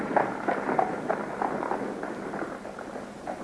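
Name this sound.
horse hooves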